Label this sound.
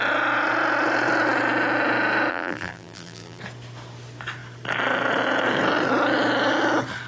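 dog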